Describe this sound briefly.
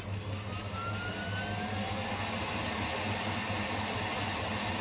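FLUX beamo desktop laser cutter running an engraving job on 3 mm wood: a steady machine hum and airflow rush.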